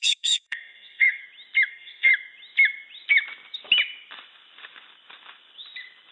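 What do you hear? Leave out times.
Raptor calls.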